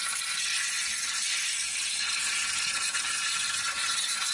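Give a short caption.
Jasic Cut 45 air plasma cutter cutting steel sheet on a homemade CNC table.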